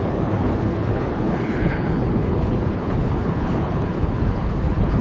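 Wind buffeting the microphone in a steady low rumble, with a short sharp click near the end.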